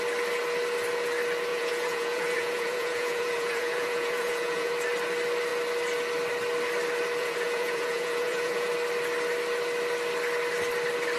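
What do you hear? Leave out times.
Steady hum of a running electric motor, with one constant pitched tone that holds throughout.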